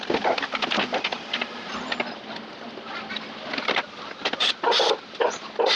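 Clicks, taps and scraping of a plastic battery-charger housing being opened and handled on a table, with a few louder scraping rustles in the second half.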